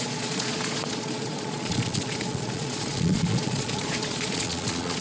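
Light freezing rain ticking on ice-glazed ground and surfaces: a steady fine hiss full of small scattered ticks. A brief low rumble comes about three seconds in.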